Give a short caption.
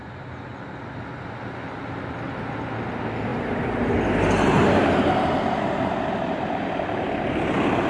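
Road traffic.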